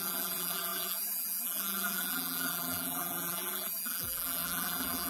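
Unimat SL lathe's motor running at low speed while a carbide-tipped hand tool cuts the spinning wood dowel. The cutting sound breaks off briefly about half a second in and again about three and a half seconds in.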